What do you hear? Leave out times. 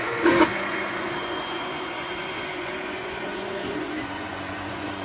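Anycubic i3 Mega 3D printer's stepper motors whining as the print head moves: steady tones that shift pitch in steps as each move changes.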